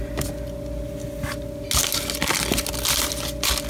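Crinkling and rustling of a foil trading-card pack wrapper and cards being handled, in a quick crackly run from about halfway through.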